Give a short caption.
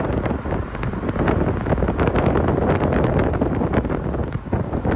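Wind buffeting the microphone over the steady rumble of a vehicle moving on the road, with the loudness rising and falling in gusts.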